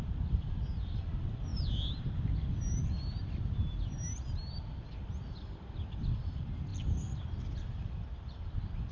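Diesel locomotives running with a steady low rumble. Birds chirp and whistle over it in short rising and falling calls several times.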